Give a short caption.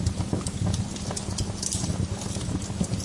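A fire crackling: irregular small pops and clicks over a steady low rumble.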